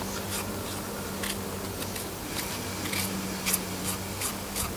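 Dried herbs and powdered resin being ground and scraped in a mortar bowl: faint, irregular scratchy clicks, with a low steady hum underneath.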